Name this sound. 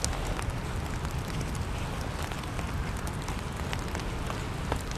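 rain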